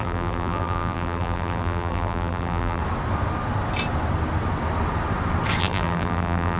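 Steady low background rumble with a sharp click about four seconds in and a brief clatter of small knocks near six seconds: a hand handling parts on the metal bed of an idle wood lathe.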